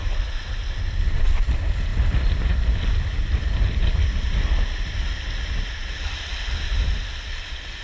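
Wind buffeting the microphone in a steady low rumble, over surf washing and splashing against shoreline rocks.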